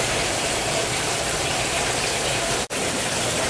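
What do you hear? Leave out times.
Steady, even background hiss with no words.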